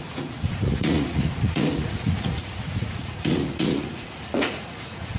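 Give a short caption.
A hammer striking a long steel drift held against the front-axle centre-pin assembly of an Eicher 364 tractor: about eight sharp metal-on-metal knocks at uneven intervals.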